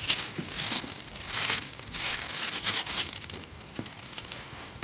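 Irregular crinkly rustling and crunching, louder for the first three seconds and fainter after.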